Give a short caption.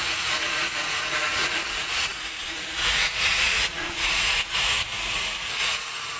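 Hand-held electric angle grinder grinding the steel rim of a Honda Activa face drive, a harsh scraping hiss over the motor's whine, which dips in pitch and recovers as the disc is pressed into the metal.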